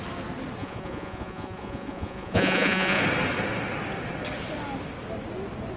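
A single sharp impact from an honor guard's rifle drill about two and a half seconds in, ringing on and fading over about two seconds in a stone hall, over a low murmur of onlookers' voices.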